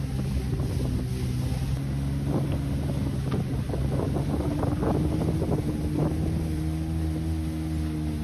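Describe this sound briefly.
Jet ski engine running steadily at speed, with water splashing and spraying around the hull and wind on the microphone.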